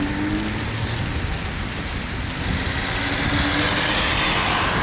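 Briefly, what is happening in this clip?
Wind noise on the phone's microphone during a bicycle ride.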